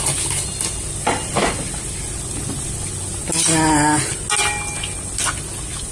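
Metal cooking utensil clinking and scraping against a stainless steel wok while vegetables are stirred, in scattered sharp knocks over a faint steady hiss. A short pitched sound a little past halfway is the loudest moment.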